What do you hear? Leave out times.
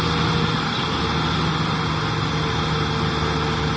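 Kubota M6040SU tractor's four-cylinder diesel engine running steadily under load as it drives a rotavator through flooded paddy, with the tiller churning wet mud and water.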